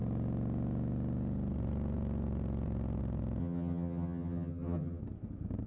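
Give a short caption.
Triumph Scrambler 1200 XC's 1200 cc parallel-twin engine heard while riding in city traffic. It pulls up in pitch several times as the bike accelerates, with brief dips in between as the rider shifts gear, and spells of steadier running.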